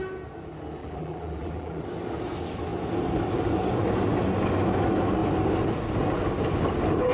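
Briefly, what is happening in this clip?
Electric tram running along the track, a steady rumbling of motors and wheels on rails.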